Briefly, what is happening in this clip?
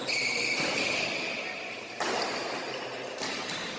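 Badminton rally.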